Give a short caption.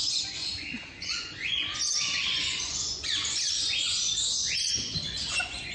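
Many small aviary birds chirping and twittering together.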